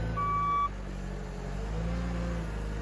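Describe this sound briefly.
JCB 409 wheel loader's diesel engine running as it manoeuvres.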